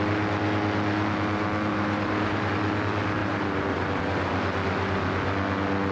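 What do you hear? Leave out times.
An engine running loud and steady.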